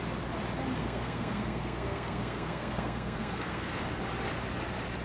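Boat engine running steadily under way, a constant low hum under the rush of water and wind noise on the microphone.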